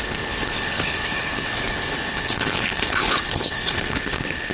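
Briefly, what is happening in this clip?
Irregular metallic clicks, knocks and rattles of hand work with an engine hoist and its lifting chain as a heavy lathe threading attachment is hoisted and set down. A faint steady high whine runs underneath.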